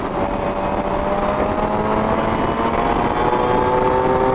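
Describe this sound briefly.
Suzuki GSX-R750 inline-four engine pulling at freeway speed under heavy wind and road rush.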